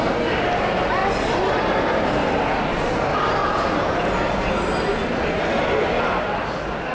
Madrid, Plaza Mayor - fighting couples
two couples arguing among another. they looked really furious, man nervously checking their cell phones while being bashed with purses by the women. unclear what was going on. seem each of them was in their own reality.